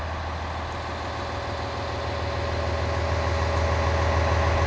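A heavy engine running steadily at idle with a low, even hum, getting a little louder toward the end and cutting off suddenly.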